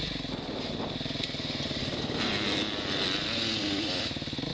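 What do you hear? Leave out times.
Suzuki RM-Z450 motocross bike's 449 cc four-stroke single-cylinder engine revving up and down as it is ridden hard round a dirt track, heard from a helmet camera.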